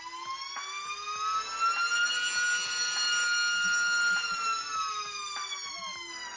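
iFlight XING2 2207 2755KV brushless motor spinning a Gemfan Hurricane 51477 three-blade 5.1-inch prop on a thrust stand on 4S, a loud whine during a throttle ramp. The pitch rises as throttle climbs to full and holds for about two seconds at full throttle, around 28,000 RPM and 1.5 kg of thrust. It then falls as throttle ramps back down.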